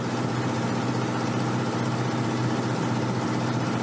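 A boat's engine running steadily, a low even hum.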